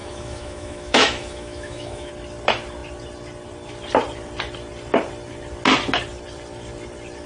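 Water drips falling from the cap of an upturned plastic bottle, a homemade drip waterer for calliandra cuttings, into the pot below: about seven sharp drips at uneven intervals, roughly one a second.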